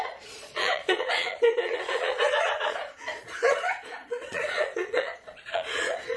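Two girls laughing together, in repeated fits of giggling with short breaks between.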